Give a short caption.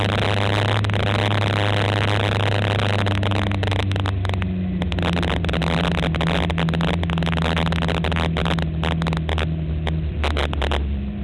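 Magic 4 stock car's four-cylinder engine running at low revs on the slow lap after the finish, heard from inside the car.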